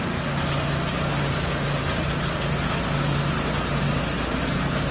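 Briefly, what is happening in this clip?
Farm tractor engines running steadily at constant speed.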